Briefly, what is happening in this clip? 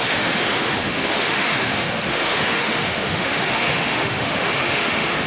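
Stihl two-stroke chainsaw running steadily under load, its bar buried in a log as it cuts a long groove through the wood.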